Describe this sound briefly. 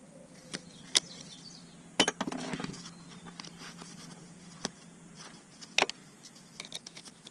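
Hand tools clinking and tapping on the metal of a car gearbox: irregular sharp metallic clicks and knocks.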